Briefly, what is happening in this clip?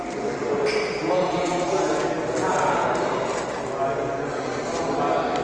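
People talking indistinctly throughout; no clear non-speech sound stands out.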